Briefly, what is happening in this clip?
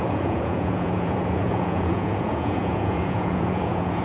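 MTR M-Train electric multiple unit running between stations.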